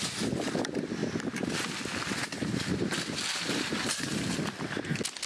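Wind buffeting the microphone, mixed with irregular crackling rustles of dry leaves and brush as the handheld camera is moved about.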